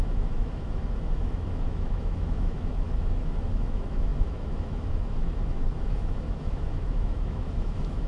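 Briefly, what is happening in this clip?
Steady low rumble of a car driving on a paved highway, engine and tyre noise heard from inside the car.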